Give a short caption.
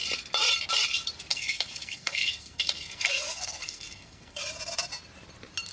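Spatula scraping and clinking against a dry metal wok as whole spices are stirred, the spices rattling lightly on the metal, with short metallic rings after some strokes.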